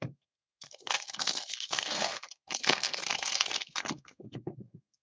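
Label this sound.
pack wrapper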